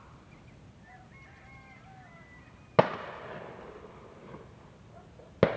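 Two loud gunshots, about two and a half seconds apart, each echoing away over a second or more. A bird chirps a few times faintly before the first shot.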